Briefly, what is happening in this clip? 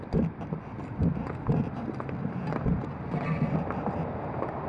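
Road traffic.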